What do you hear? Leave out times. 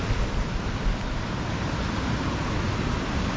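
Wind rushing over the camera microphone, loud and steady.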